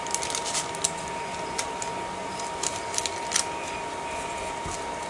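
Paper handling: soft rustles and scattered small clicks and taps as glue-wet book-page paper is brushed down and its edges pressed and folded over a card. A faint steady tone hums underneath.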